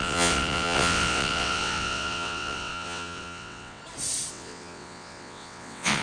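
Bombardier R179 subway train braking to a stop at the platform: a steady high whine fades away as it halts, followed by a short hiss of air and a sudden clunk near the end.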